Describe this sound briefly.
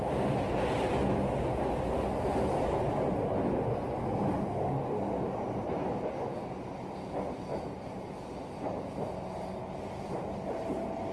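Running sound inside an E231-series electric commuter car that still has its original, unrenewed drive equipment: wheels on rail and traction motors at line speed.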